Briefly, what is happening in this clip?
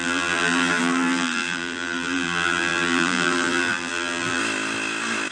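Dirt bike engine heard close up from the bike itself, its pitch rising and falling again and again as the rider opens and eases the throttle, with wind noise.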